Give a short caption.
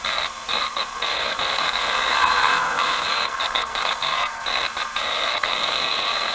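Traffic passing a parked car, heard as a steady hiss through a dashcam microphone.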